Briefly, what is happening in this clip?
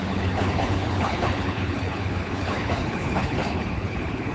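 JR East E235 series 1000 train moving along a station platform: steady running noise of wheels and motors, with a few clicks of wheels passing over rail joints.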